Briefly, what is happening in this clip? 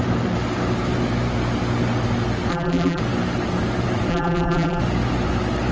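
Box fan running: a steady motor hum under the rush of air from the spinning blades.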